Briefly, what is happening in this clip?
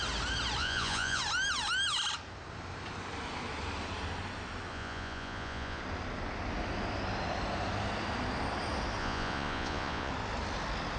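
Fiat Ducato ambulance's siren over road traffic noise.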